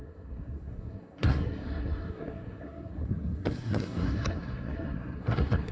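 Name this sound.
fireworks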